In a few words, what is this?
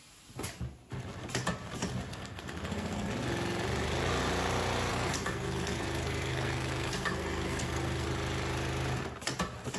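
sewing machine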